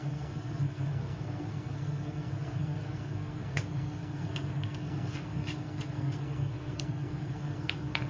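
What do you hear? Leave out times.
Steady low hum of kitchen machinery, with a few faint, scattered clicks.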